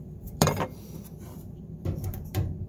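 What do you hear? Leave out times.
Plastic car fuel pump assembly being worked out of the fuel tank's access opening.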